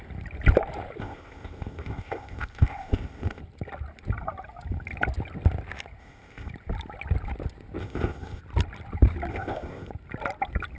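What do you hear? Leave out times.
Water sloshing and splashing around a snorkeler, heard from just below the surface: muffled and low.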